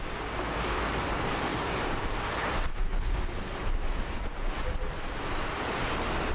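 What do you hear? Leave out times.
Antonov An-124 freighter's four D-18T turbofan engines running as it rolls along the runway after landing: a loud, uneven rush of jet noise, with wind buffeting the microphone.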